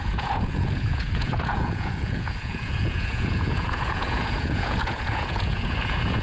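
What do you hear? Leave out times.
Mountain bike riding down a rocky dirt trail: tyres rumbling over dirt and stones, with the bike rattling and knocking over the bumps.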